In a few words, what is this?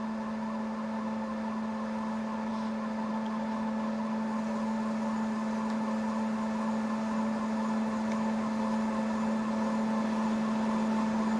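milling machine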